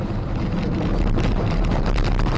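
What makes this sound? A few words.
rally car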